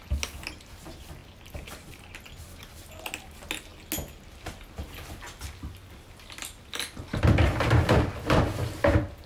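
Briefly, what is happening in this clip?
Several kittens crunching dry kibble from ceramic bowls: scattered small crunches and clicks of pellets against the bowls.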